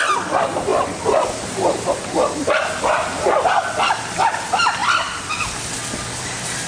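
Chimpanzees calling: a rapid series of short, yelping calls that stops about five and a half seconds in.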